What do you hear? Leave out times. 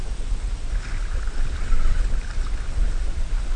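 A hooked fish splashing and thrashing at the water's surface as it is played and brought in to the shallows.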